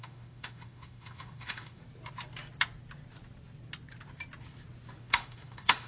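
Small plastic clicks and taps as a heatsink retention clip and fan shroud are snapped into place inside a desktop computer case, with three sharper snaps, one about three seconds in and two close together near the end.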